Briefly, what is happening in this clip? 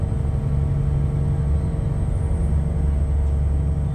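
Engines of a high-speed passenger boat droning steadily while cruising at speed, heard from on board.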